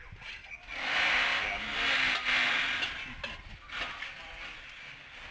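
Metal spatula scraping across a large metal wok as food is gathered and scooped out. There are two long, loud scrapes in the first half, then lighter scraping.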